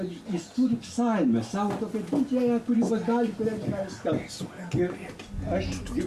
Lithuania, Juknenai, poetry event
lithuanian poet Algimantas Baltakis speaks
12 June 2011